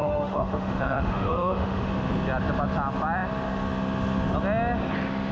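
Old Vespa scooter's two-stroke engine running at a steady cruising hum under way.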